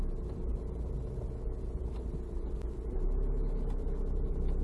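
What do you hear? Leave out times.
Car driving with a steady low rumble of engine and road noise.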